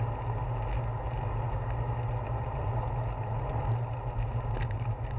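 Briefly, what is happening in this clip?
Bicycle riding along a paved path, heard from a handlebar-mounted GoPro: a steady, loud low rumble of wind on the microphone and tyres on the pavement, with occasional light clicks and knocks from bumps in the path.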